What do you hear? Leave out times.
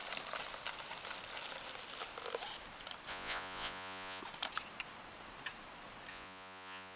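Camp cookware being handled: scattered light clicks and knocks of a metal cook pot and a collapsible cup as hot water is poured from the pot into the cup to make coffee.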